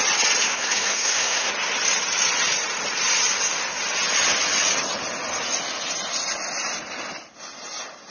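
Three chakri ground spinner fireworks spinning together with a steady, loud hiss of spraying sparks. The hiss starts suddenly as they catch, then weakens and sputters unevenly over the last two seconds as they burn out.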